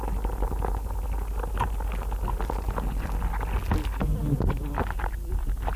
Forest Garden, UK - fallen apricot
fallen fruit attracting wasps and flies
England, United Kingdom, 20 July